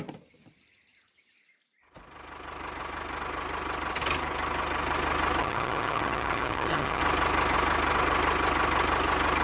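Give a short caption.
Small engine of a miniature DIY model tractor running steadily.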